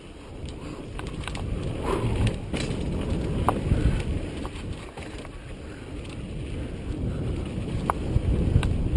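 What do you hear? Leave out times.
Mountain bike riding fast down a rough dirt trail, heard through an action camera: a steady low rumble of wind buffeting and trail chatter.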